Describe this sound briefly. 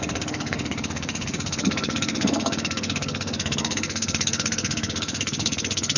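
A motor running steadily with a constant drone, with faint voices and a few light knocks over it.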